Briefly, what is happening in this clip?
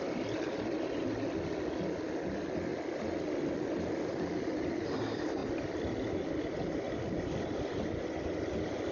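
Steady, unbroken rush of wind and sea washing over a shallow rocky reef.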